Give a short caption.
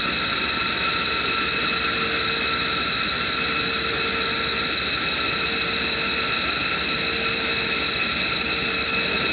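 Boeing 777 jet engines, the Pratt & Whitney PW4084 of a United Airlines 777, running with a steady high whine over a hiss as the airliner flies past.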